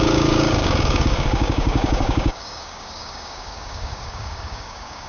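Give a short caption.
Motorcycle engine running.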